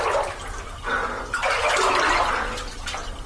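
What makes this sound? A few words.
wading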